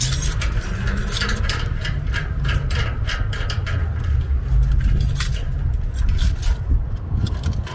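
Metal clinking and rattling: a lock being fitted back onto the jet ski trailer's hitch coupler, with many short sharp clicks, over a low steady rumble.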